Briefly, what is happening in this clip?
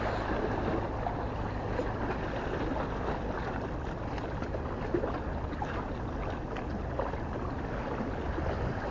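Sea water washing against breakwater rocks, with wind rumbling on the microphone.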